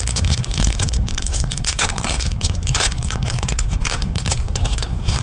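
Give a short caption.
Foil wrapper of a Topps Stadium Club baseball card pack being torn open and crinkled by hand.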